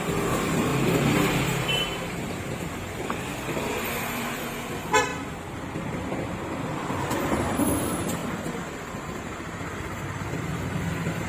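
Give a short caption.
Road traffic passing, its noise swelling and fading as vehicles go by.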